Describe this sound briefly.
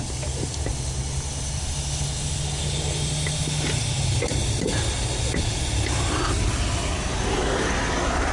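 Open-end wrench clicking against the A/C pressure switch fitting on a 2008 GMC Sierra 1500 as it is tightened: two short clusters of sharp metallic clicks over the steady hum of the running engine.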